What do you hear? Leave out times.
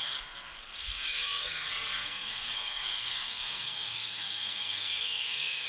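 Angle grinder cutting the truck's steel exhaust pipe.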